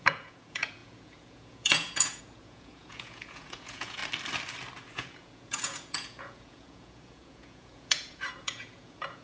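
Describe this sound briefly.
Table knife slicing banana bread on a ceramic plate: the blade taps and clinks against the plate several times.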